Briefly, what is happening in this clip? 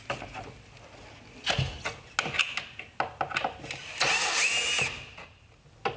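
Ryobi cordless drill-driver backing screws out of a plastic headlight housing in three short runs, with clicks and knocks from handling the housing between runs.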